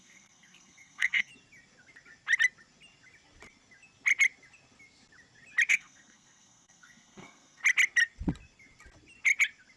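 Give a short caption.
Young yellow-vented bulbul calling.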